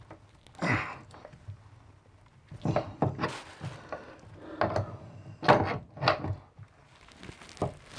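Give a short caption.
Metal tools knocking and scraping in a bathtub drain as an adjustable wrench forces a tub drain wrench to unscrew a drain flange that is stuck really tight.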